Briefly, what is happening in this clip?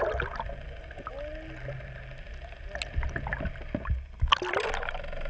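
Sea water sloshing and gurgling around a GoPro held just under the surface, heard muffled through its waterproof housing, with irregular sharp knocks and splashes.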